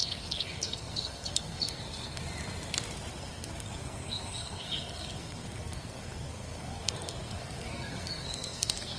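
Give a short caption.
Swedish torch fire (an upright split log burning from within) crackling and sizzling.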